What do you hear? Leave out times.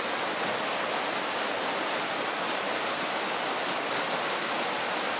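Mountain stream rushing over rocks and small cascades.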